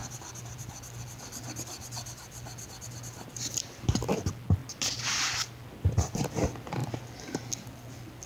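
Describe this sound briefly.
Green marker scratching faintly on colouring-book paper in repeated strokes.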